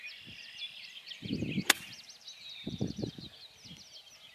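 A chorus of birds chirping continuously, many quick calls overlapping. A single sharp click about two seconds in is the loudest sound, with a few low muffled bumps around it.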